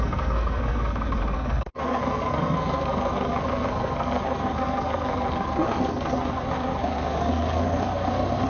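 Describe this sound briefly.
A vehicle engine running steadily, heard in several stretches that change abruptly where the clips are cut.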